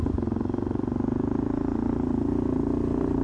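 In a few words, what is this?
motorcycle engine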